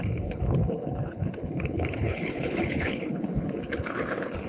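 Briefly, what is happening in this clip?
Skateboard wheels rolling over asphalt, a continuous gritty rumble broken by scattered clacks and knocks.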